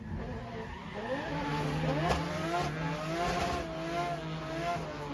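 Turbocharged RB25 straight-six of a Nissan C35 Laurel drift car revving under throttle mid-drift, its pitch rising and wavering up and down, with tyre squeal, heard from inside the cabin.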